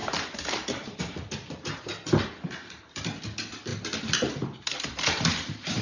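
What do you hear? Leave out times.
A dog's claws and paws clattering on hardwood stairs as it goes down, a fast, uneven run of clicks and taps.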